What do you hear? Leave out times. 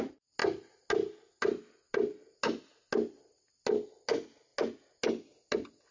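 Repeated chopping.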